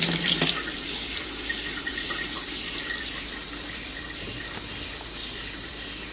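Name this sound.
kitchen faucet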